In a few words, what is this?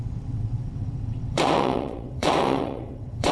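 pistol shots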